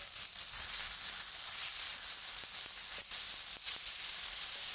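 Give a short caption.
Raw chicken pieces, just added to a hot iron tawa with onion-tomato masala, sizzling steadily as they fry.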